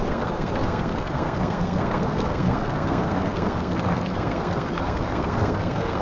The biggest spurt in the background produces a lot of whiffs and splashes. Close to the recorder the mud produces a lot of tiny bubbles.
The audio has been cropped to eliminate plane's noises from the near airport.
No other modifications has been done.
TASCAM DR100 MKII
Manziana RM, Italy, October 2014